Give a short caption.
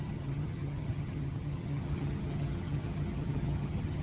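Cabin noise of an MTR Tung Chung line K-Train running at speed: a steady low rumble of wheels on rail and running gear.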